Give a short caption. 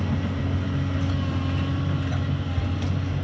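Diesel engine of a Doosan DX225 crawler excavator running steadily, with a few faint clicks over its drone.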